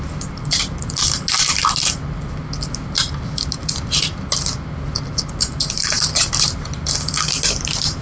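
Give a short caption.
2021 Bowman Chrome baseball card box and pack wrappers being torn open and handled. The plastic crinkles and rips in short crackly bursts, several times over.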